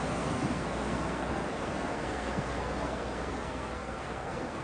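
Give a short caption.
Steady wind and water noise off open seawater, with a low rumble underneath and no distinct events.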